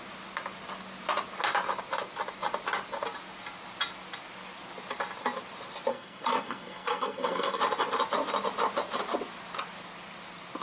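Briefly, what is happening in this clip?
The access cover of an electric water heater being fitted back onto the tank and screwed down with a screwdriver: scattered clicks and clinks of the cover and tool, with stretches of scraping as the screws are turned.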